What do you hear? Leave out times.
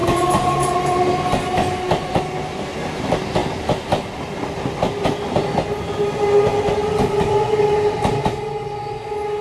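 Old EMU local train running past close by, its wheels clacking irregularly over rail joints, with a steady whine underneath.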